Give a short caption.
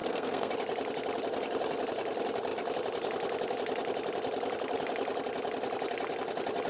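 Brother PE800 embroidery machine stitching a patch at a fast, steady rate.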